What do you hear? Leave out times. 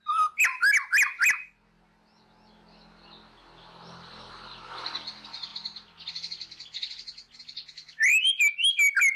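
White-rumped shama singing.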